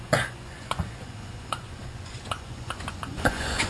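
A few scattered light clicks and knocks, the sharpest about a third of a second in, from footsteps and handling; a soft outdoor background rises near the end.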